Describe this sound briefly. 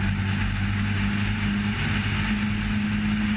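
Sports-racing car's engine running hard at racing speed.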